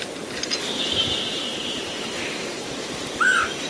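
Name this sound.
flint and steel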